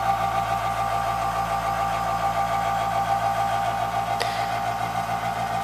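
Iwata Ninja airbrush compressor switched on and running, a steady loud hum. The owner says most of the noise comes from its casing vibrating and rattling. There is a light click about four and a half seconds in.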